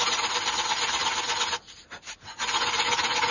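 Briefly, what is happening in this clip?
A power grinder running against the cast-iron body of a small Record vise, shaping the ridge on its back.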